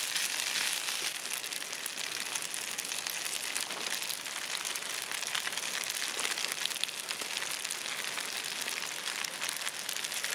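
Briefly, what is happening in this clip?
Steady hiss and sizzle of pasta and onions frying in a pan on a Trangia camping stove.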